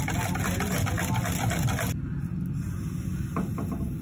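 Batter being beaten quickly in a metal mixing bowl, the utensil clicking and scraping rapidly against the bowl. About two seconds in it stops abruptly, leaving a quieter steady low hum with a faint clink.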